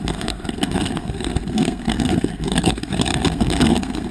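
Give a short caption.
Mountain bike rolling fast over a rough dirt and rock trail: tyres on gravel and stone under a constant clatter of small knocks and rattles, with wind rumbling on the microphone.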